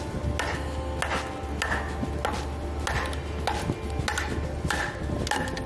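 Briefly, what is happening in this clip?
Wooden baton striking the spine of a TOPS Steel Eagle 111A tanto knife, batoning the blade down through seasoned wood.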